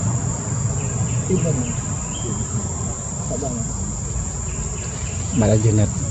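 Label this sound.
insects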